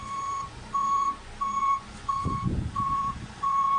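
Machine reversing alarm beeping steadily, about six even half-second beeps, most likely the telehandler backing up with a load of logs. A short low rumble of machinery comes in about two and a half seconds in.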